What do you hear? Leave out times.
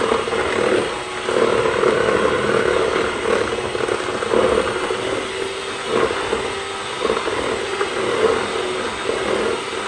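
Panasonic electric hand mixer running steadily at a constant hum, its twin beaters whisking oil and powdered sugar in a plastic bowl, with uneven swells of churning and scraping as they move through the mixture.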